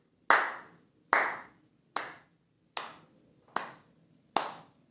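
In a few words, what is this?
clapping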